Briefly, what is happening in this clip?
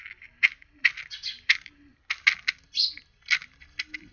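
Small dark nail-like pieces tipping out of a cloth bag and clicking onto hard dusty ground in a quick, irregular series of sharp ticks.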